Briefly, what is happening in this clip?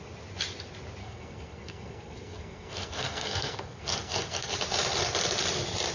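Snap-off knife blade drawn along a steel ruler, scratching through the fibreglass skin of a moulded wing in short repeated strokes, with the glass nearly cut through.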